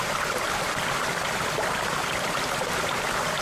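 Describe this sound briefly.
Small stream babbling over rocks: a steady rush of flowing water dotted with many small splashes and droplet ticks.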